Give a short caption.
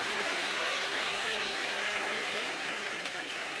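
Gaelic football stadium crowd.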